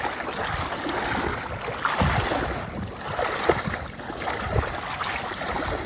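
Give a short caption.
Wind buffeting the microphone, with irregular low rumbles and water sloshing.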